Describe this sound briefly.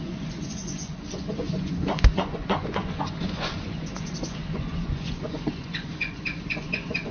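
Short animal calls over a steady low hum.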